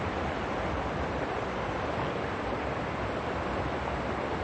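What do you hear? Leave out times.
Shallow mountain stream running over rocks: a steady, even rush of water that does not change.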